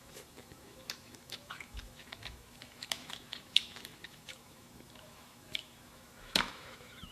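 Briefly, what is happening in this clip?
Cooked lobster tail shell being cracked and pulled apart by hand in a scattered run of sharp clicks and crackles, with chewing.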